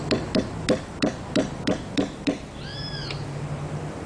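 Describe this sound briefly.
Small hammer tapping a socket used as a drift on a Citroën 3CV brake master cylinder.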